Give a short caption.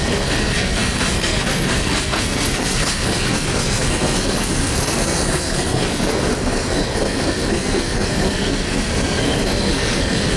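Coal train hopper cars rolling steadily past close by: a loud, continuous rumble of steel wheels on rail with repeated clickety-clack as the wheels cross the rail joints.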